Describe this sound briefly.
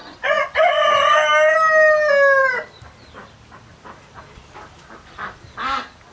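Domestic chickens clucking now and then.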